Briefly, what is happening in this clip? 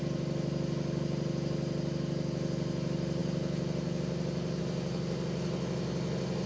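Caterpillar diesel engine of a Peterbilt 379 semi truck pulling steadily.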